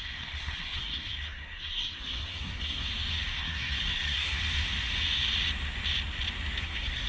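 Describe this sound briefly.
Wind rushing over the camera microphone in flight under a speedflying wing: a steady low buffeting rumble under a hiss, with brief dips now and then.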